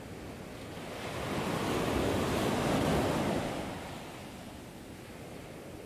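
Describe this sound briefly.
Pacific surf breaking on a sandy beach.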